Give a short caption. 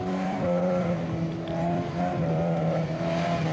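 Fiat Uno race car's engine revving up and down as it is driven hard through a cone slalom.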